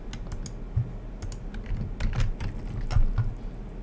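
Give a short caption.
Computer keyboard typing: scattered key clicks.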